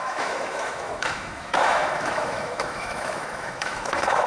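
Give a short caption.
Skateboard wheels rolling on concrete and paving, broken by several sharp clacks of the board hitting the ground.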